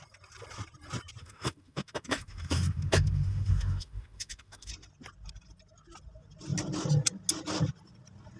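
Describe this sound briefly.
Light metallic clicks and scrapes of small valve-train parts being handled and set on the cylinder head.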